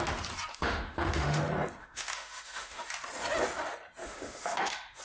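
Plastic headlight lens and housing being handled on a wooden workbench: several sharp knocks early on, then irregular rustling and scraping of hard plastic with small clicks.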